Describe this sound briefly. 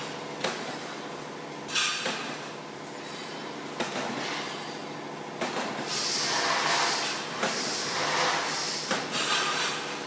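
Metalworking factory machinery, flywheel punch presses among it, running with a steady hum under repeated metallic clanks and knocks. Several loud stretches of hissing noise rise over it.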